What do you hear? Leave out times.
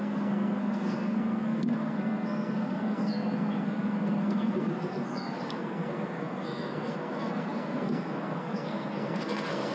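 Fishing kayak under way along the bank.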